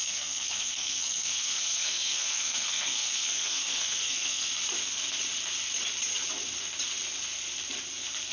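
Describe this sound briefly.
Grated ginger and green chillies frying in hot mustard oil in a metal kadhai.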